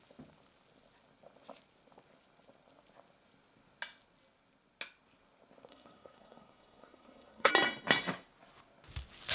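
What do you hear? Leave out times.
Shallots being trimmed and peeled with a chef's knife on a wooden cutting board.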